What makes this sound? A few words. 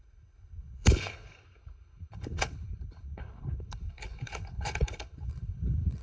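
rifle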